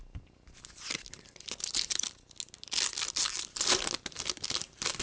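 Foil wrapper of a 2015 Topps Chrome baseball card pack being torn open and crinkled by hand: a run of sharp crackling rustles, loudest a little past halfway.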